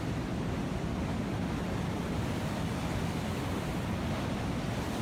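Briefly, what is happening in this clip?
Steady roar of water pouring over a dam and churning below it.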